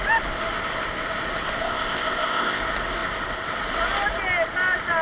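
Steady rush of whitewater rapids around an inflatable raft. A few short, faint voice calls come near the end.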